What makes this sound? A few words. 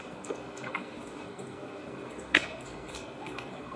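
computer mouse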